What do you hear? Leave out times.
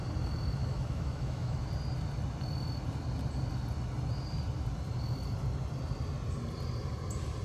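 Outdoor ambience: a steady low rumble.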